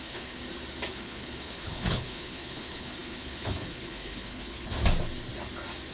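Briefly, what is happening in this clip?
Kitchen handling noises: several short clicks and knocks of things being moved and set down.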